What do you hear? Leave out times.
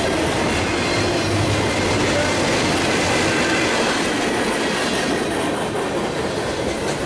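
Freight train cars rolling past: steel wheels running steadily over the rails with a clickety-clack over the rail joints and a few faint, thin squealing tones.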